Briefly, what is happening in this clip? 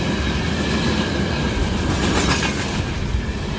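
Freight train behind a 2ES6 Sinara electric locomotive rolling past close by: steady rumble of wagon wheels clicking over rail joints, with a constant high-pitched whine from the wheels on the rails.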